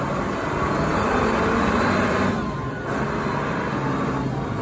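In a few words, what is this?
forklift engine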